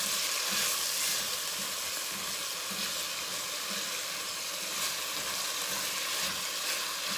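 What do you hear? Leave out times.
Ground turkey sizzling in hot oil in an enamelled Dutch oven while a wooden spoon breaks it up and stirs it.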